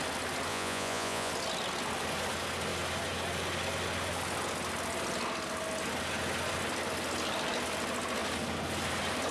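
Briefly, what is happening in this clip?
Homemade drum wood chipper running steadily, its engine and spiked feed drum turning with a constant low drone.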